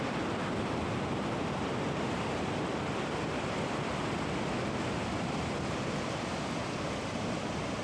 Netherlands, Ameland - Ameland Beach (paal 22)
calm sea, no wind